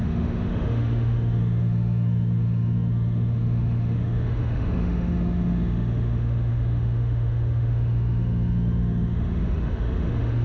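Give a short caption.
Cessna 310's twin piston engines and propellers droning steadily at approach power, heard inside the cockpit.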